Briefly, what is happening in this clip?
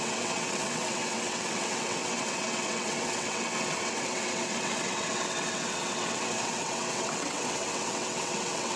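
W.F. Wells W-9 dual-column horizontal band saw running, its blade drive giving a steady mechanical whine over a constant hiss.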